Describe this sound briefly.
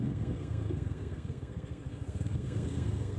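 Motorcycle engine running under way, heard from the pillion seat.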